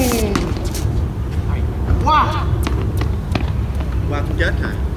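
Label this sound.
tennis ball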